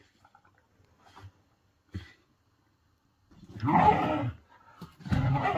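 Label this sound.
dog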